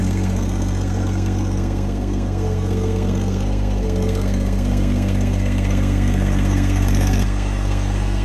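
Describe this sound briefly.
John Deere sub-compact tractor's diesel engine running steadily while its front loader lifts and carries a log.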